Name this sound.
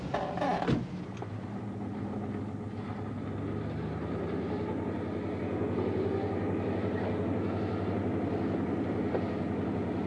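taxi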